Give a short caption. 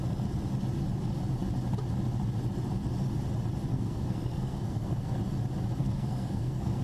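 Steady low cabin drone inside a Boeing 777-300ER in descent: its GE90 jet engines and the air rushing past the fuselage, heard from a window seat over the wing.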